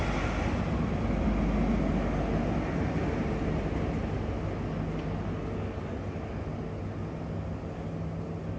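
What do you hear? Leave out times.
A diesel train running close by.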